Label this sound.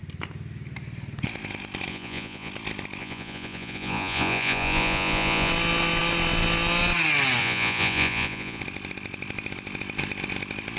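brush cutter engine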